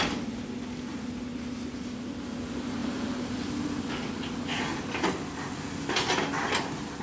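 Caterpillar 320D L excavator running steadily as it digs, with sharp metallic knocks and clanks from the bucket and its linkage: two just after the start, several more in the second half, the loudest near the end.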